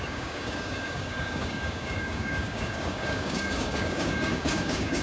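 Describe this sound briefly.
A long freight train of autorack cars rolling past on the rails.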